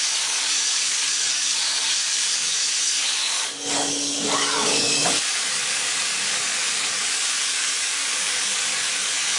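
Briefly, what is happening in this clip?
CNC milling machine cutting a metal workpiece with an end mill.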